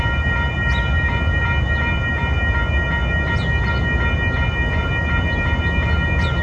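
Railroad grade-crossing warning bell ringing in rapid, even strokes over a low, steady rumble.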